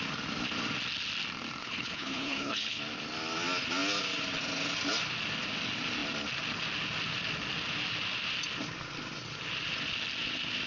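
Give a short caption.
Dirt bike engines running while riding over rough ground, the revs rising and falling a few times; other trail bikes ride close by.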